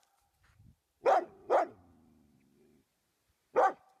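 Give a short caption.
Lapponian herder barking at a white-draped 'ghost' figure: about eighteen sharp single barks, some in quick pairs and triples.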